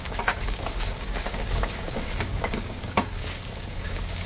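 Mountain bike rolling slowly over a damp dirt trail: a steady low rumble with scattered sharp clicks and ticks, the two loudest about a second in and just after three seconds.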